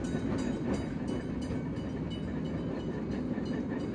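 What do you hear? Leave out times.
Heritage electric tram running along its track.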